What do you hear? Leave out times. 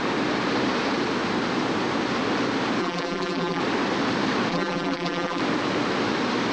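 Fast-flowing floodwater rushing through a flooded wash, a steady, unbroken noise.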